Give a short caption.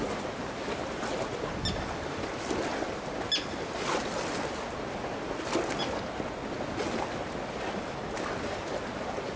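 Steady wind and water noise, with a few short, high chirps now and then.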